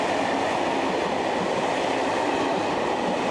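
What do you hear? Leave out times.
An electric locomotive and its passenger coaches pass close by.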